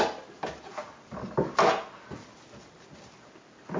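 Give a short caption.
Plastic wrap crinkling and rustling as hands press a crumbly nut crust into a metal baking pan. Scattered light crackles and taps.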